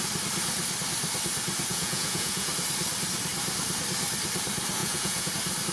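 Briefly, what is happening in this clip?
Baker Uniflow steam traction engine working hard on the belt against a Prony brake, its exhaust beating in a rapid, even rhythm with a steady hiss of steam.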